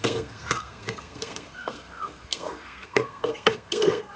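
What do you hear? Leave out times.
Metal spoon stirring and scraping a wet chicken-and-spice mixture in an unglazed clay bowl.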